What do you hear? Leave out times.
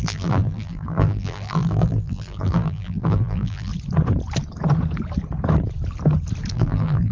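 Water slapping and splashing against the nose of a stand-up paddleboard as it moves through small ripples, in irregular short splashes, with a constant low rumble of wind on the microphone.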